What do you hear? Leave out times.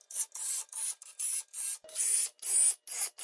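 Pencil scratching across a plywood panel in quick repeated strokes as layout lines are marked.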